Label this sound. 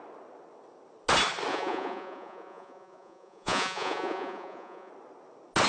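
handgun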